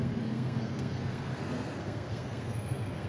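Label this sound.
road traffic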